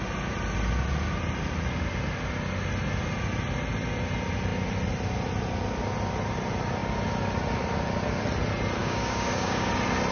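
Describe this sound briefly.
Road traffic and a small engine running steadily.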